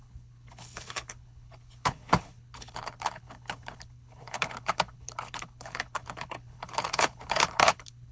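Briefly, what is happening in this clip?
Hard plastic ink pad cases and stamping supplies being handled and set down on a craft desk.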